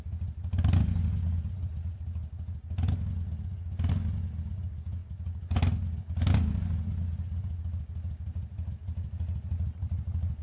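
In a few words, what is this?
motorcycle engine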